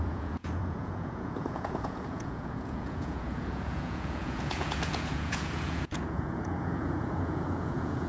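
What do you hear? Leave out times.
Steady road traffic noise from vehicles on the road nearby.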